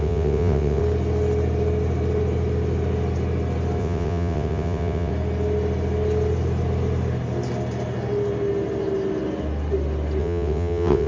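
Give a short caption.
City bus running, heard from inside: a steady low rumble with a humming tone above it.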